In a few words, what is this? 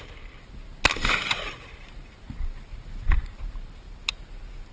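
rifle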